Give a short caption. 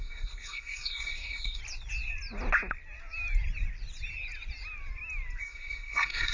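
Many birds calling at once: a dense chatter of short high chirps and quick whistles.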